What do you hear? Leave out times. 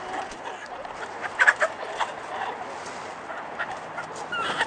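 Caged chickens clucking over a steady background hum.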